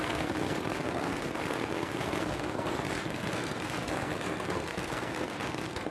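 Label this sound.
firecrackers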